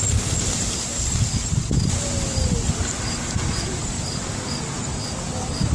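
An insect chirping faintly and evenly, about twice a second, over quiet outdoor background, with a few soft low thumps.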